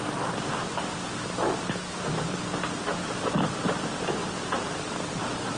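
Steady hiss and faint hum of an old recording, with a few soft clicks and knocks scattered through it.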